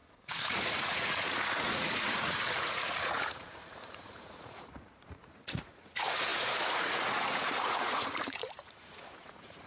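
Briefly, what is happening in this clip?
Water poured from a bottle onto a campfire's embers in a stone fire ring, rushing and hissing as steam rises: the fire being put out.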